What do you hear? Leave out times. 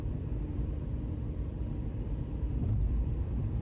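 Car driving at highway speed: a steady low rumble of tyres and engine.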